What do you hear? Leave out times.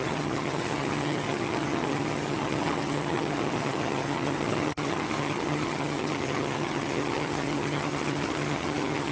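Heavy rain falling steadily on a roof and the yard, with water streaming off the roof edge: a loud, even hiss.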